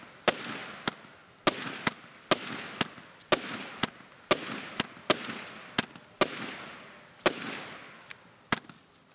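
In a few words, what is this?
firework cake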